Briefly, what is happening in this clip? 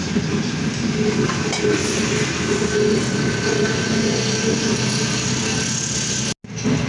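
Steady background vehicle noise with a wavering low hum.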